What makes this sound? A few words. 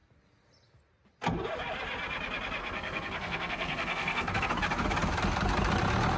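tractor engine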